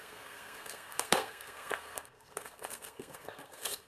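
Cardboard shipping box being cut and torn open by hand, the cardboard and tape giving scattered rustles and sharp clicks, with one louder snap about a second in.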